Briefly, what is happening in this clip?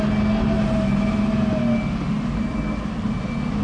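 Dennis Eagle refuse lorry reversing.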